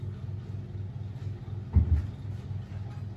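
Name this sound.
motor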